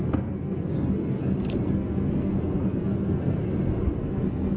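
Subway train heard from inside the car: a loud, steady rumble with a constant low hum, and a brief high hiss about one and a half seconds in.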